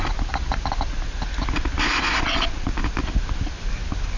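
A pack of dogs moving about on a dirt trail: scattered footfalls and small clicks, with a short breathy huff or pant a little over one and a half seconds in.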